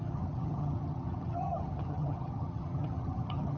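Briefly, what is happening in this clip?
Wind buffeting the microphone: a low rumble that swells and drops unevenly, with a few faint sharp ticks.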